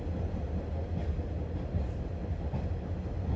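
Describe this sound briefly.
Inside a British Rail Class 142 Pacer diesel railbus on the move: a steady low drone from its underfloor diesel engine, with the rumble and rattle of its wheels on the track.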